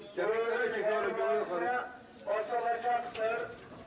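Speech only: a man's voice talking in two short phrases, the first starting about half a second in and the second about two and a half seconds in.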